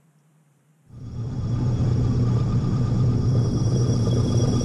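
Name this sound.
metal lathe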